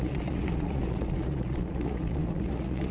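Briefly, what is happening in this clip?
Mountain bike riding over a dirt track: a loud, steady rumble of wind on the microphone and tyres on the ground, with small crackles and rattles scattered through it.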